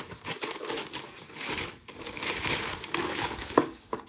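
Brown kraft wrapping paper crinkling and rustling as it is unfolded and pulled off a box, with one sharp knock near the end.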